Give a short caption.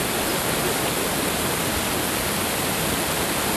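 A steady, even hiss.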